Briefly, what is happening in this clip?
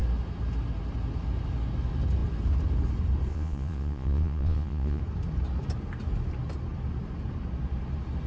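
Steady low rumble of a car driving on city streets, heard from inside the cabin: engine and tyre noise on the road surface.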